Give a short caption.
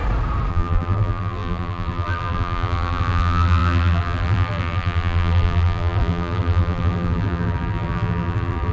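Royal Enfield motorcycle running steadily on the move, under a loud continuous low rumble, with a steady high tone throughout.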